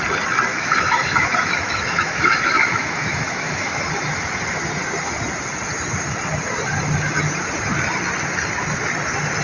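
Steady rush of running water from a shallow paved water feature, a thin sheet of water flowing over stone tiles into an edge grate.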